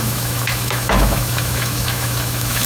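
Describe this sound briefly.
Potato and onion gram-flour pakoras deep-frying in hot oil, bubbling with a steady hiss and scattered small crackles over a steady low hum.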